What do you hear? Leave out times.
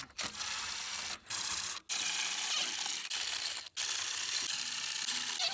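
DeWalt cordless impact driver with a 10 mm socket running in reverse, hammering as it backs bolts out of the solar panel's mounting feet.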